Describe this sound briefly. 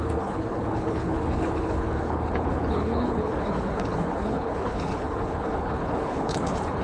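Steady low engine and road rumble of a car being driven, heard from inside the cabin, with a few faint clicks.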